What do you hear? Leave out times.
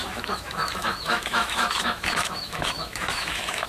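Metal spoon mixing batter and raw pork in a plastic bowl, with a few sharp knocks and scrapes. Birds chirp and call throughout.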